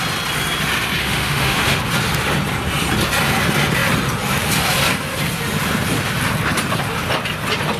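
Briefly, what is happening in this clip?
Loaded railroad flatcars rolling past, steel wheels clicking and rumbling over the rail joints.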